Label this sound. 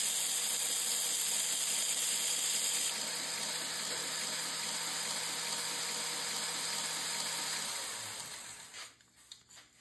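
belt sander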